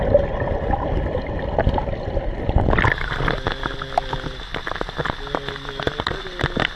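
Muffled rushing and gurgling of water heard underwater. About two and a half seconds in, the camera comes up into the air and the sound turns to a waterfall pouring into a pool, with many sharp splashes.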